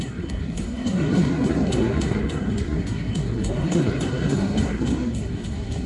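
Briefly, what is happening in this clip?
Freight train of empty centerbeam flatcars rolling past a grade crossing.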